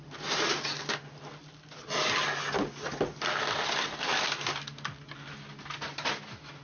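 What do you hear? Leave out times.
Crumpled brown kraft packing paper rustling and crinkling as hands work into a cardboard box and fold back its flaps, in several bursts.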